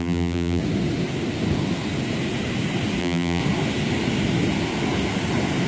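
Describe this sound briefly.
Ocean surf breaking and washing up a sandy beach, with wind buffeting the microphone as a steady low rumble.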